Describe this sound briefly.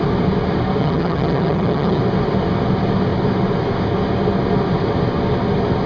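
Steady background hum and hiss, like a running fan, holding even throughout with no distinct events.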